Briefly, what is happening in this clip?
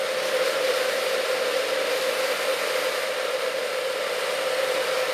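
Electric hand mixer whipping in a plastic bowl, a steady loud motor whir.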